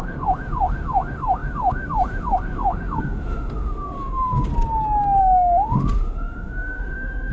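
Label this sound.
police siren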